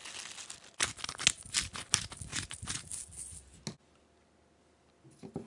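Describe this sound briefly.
Food packaging being torn and crinkled in long rustling stretches broken by sharp clicks.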